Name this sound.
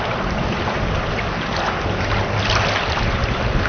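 waves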